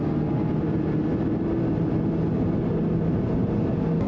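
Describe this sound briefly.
Outboard motors of a motorboat running at speed over rushing wind and water.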